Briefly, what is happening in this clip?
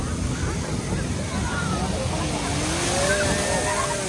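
A moving amusement-park ride car rumbles steadily, with wind buffeting the microphone.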